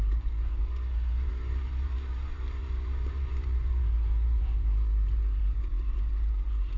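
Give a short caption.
Dirt bike engine running at low trail speed, its pitch rising and falling with the throttle, with some clatter from the tyres over loose rock.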